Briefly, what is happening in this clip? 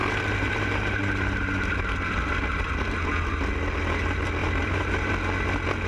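Go-kart engine running hard under the onboard camera at racing speed.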